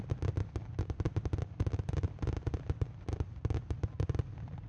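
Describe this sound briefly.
Fireworks grand finale.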